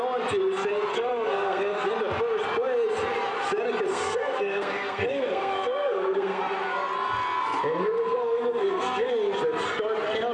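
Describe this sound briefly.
A crowd of spectators shouting and cheering on relay runners.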